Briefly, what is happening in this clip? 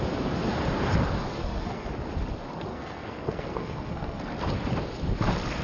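Small breaking surf washing around the hull of a Vibe Skipjack 90 kayak as it pushes out from the beach, with wind buffeting the microphone.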